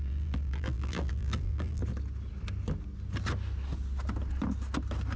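Flat-blade screwdriver prying plastic push-pin retainers out of a pickup's radiator support cover: a string of irregular sharp plastic clicks and taps, over a steady low hum.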